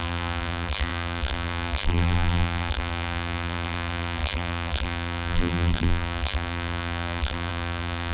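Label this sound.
ticking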